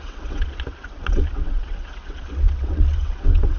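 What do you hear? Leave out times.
A kayak being paddled through choppy sea.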